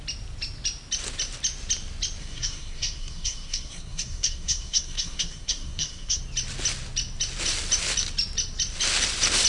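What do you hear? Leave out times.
Woodland ambience: a steady, rapid, high-pitched pulsing chirr throughout.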